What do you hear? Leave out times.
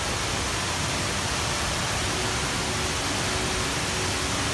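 Steady rushing of the Rain Vortex, a tall indoor waterfall pouring down into its pool, with a faint murmur of distant voices.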